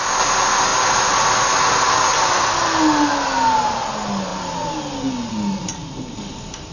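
Router in a router table running with no load, then switched off: its whine drops steadily in pitch and fades as the motor and bit spin down from about three seconds in.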